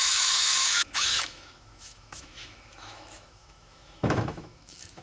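Cordless drill boring through a metal plate clamped in a vise, running at full speed for about a second and then once more briefly. A short clatter follows about three and a half seconds in.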